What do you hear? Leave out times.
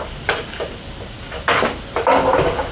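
Cable plugs being pushed into the rear ports of a computer monitor and the plastic housing handled: irregular plastic clicks and knocks.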